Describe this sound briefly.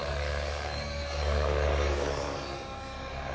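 Electric Align T-Rex 650X model helicopter flying.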